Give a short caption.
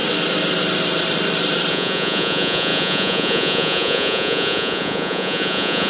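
Stone-cutting bridge saw with a diamond blade running steadily: a constant mechanical hum under a strong hiss.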